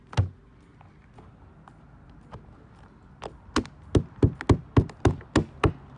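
Kitchen knife stabbing and chopping into a slipper lobster's shell against a painted wooden table. Two sharp knocks come at the start, then a quick run of about nine, roughly three a second, in the second half.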